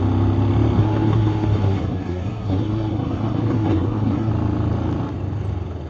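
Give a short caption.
Motorcycle being ridden along a road.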